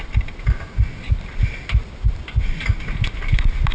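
Metal full-height turnstile being pushed round by hand, with two sharp clicks near the end, over a run of low dull thumps about three a second.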